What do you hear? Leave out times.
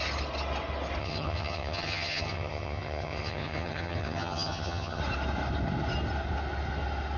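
Mini bulldozer working.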